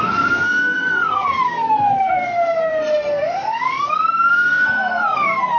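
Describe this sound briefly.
Emergency siren wailing.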